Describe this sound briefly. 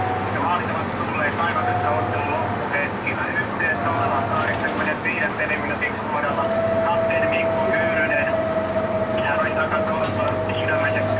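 Inside a moving bus.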